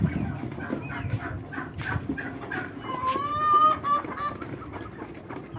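A flock of Egyptian baladi chickens clucking while they feed, in short overlapping calls, with one longer, slightly rising call about two and a half seconds in.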